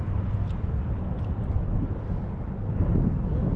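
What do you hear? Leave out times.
Wind buffeting an open-air microphone, an uneven low rumble, with a few faint ticks over it.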